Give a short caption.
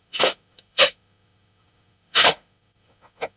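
Bubbles of a silicone simple dimple fidget toy being pressed in one after another, each giving a short faint pop, about nine at an uneven pace.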